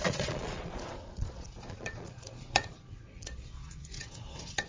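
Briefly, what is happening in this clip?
A utensil stirring and poking melting candle wax in a glass measuring cup.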